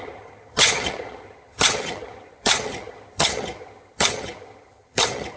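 Pistol shots in slow, steady aimed fire: seven sharp reports, about one a second, each trailing off in an echo.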